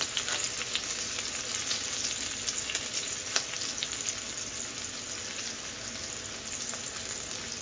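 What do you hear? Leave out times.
Bacon and onions sizzling in grease on a Blackstone 22-inch steel flat-top griddle, a steady frying hiss.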